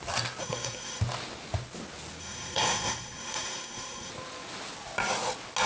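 Kitchen knife knocking and scraping on a wooden cutting board as freshly chopped parsley and mint are finished and swept off into a glass bowl: a few scattered, irregular knocks, with two heavier ones near the end.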